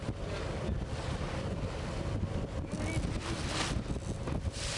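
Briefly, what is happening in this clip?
Wind buffeting the microphone on a boat running at trolling speed, over a steady motor hum and the rush of water along the hull.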